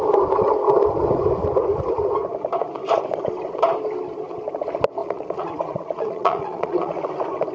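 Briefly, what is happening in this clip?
Muffled underwater sound of a swimming pool: churning water and bubbles from swimmers kicking and stroking, over a steady hum, with scattered small clicks.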